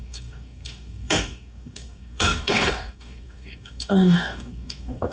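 Sounds of people eating noodles at a table: a few sharp clicks, a short breathy rush, and a brief voiced grunt about four seconds in.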